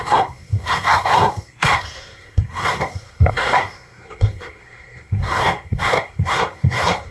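Kitchen knife cutting raw bacon rashers on a chopping board: irregular knocks of the blade on the board with short slicing strokes, about two a second.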